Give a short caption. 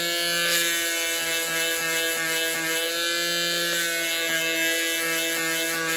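Black & Decker Mouse electric detail sander running steadily with a high, even hum as a small cherry wood block is held against its pad.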